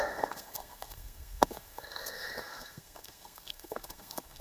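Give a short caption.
A spoon stirring and scraping inside a plastic dehydrated-meal pouch, with crinkling of the packaging and many small scattered clicks.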